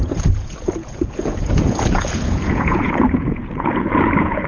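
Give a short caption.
Water sloshing and splashing against a stand-up paddleboard's nose as it is paddled through chop, with wind rumbling on the camera's microphone.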